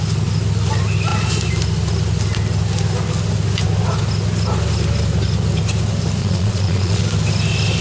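Chicken sizzling on a wire grill rack over an open fire, under a steady low hum, with a few sharp clicks; the loudest click comes about two seconds in.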